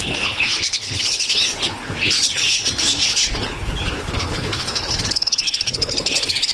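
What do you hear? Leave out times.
A large flock of budgerigars chattering, warbling and squawking without a break: the massed calls of a breeding-room flock in breeding condition. A steady low hum runs underneath.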